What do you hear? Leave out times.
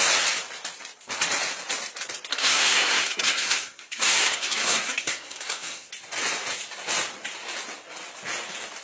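Corrugated metal fence sheets being torn down and dragged.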